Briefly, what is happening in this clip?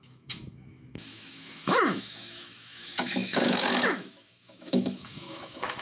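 Pneumatic impact wrench working the rear shock absorber's lower mounting bolt.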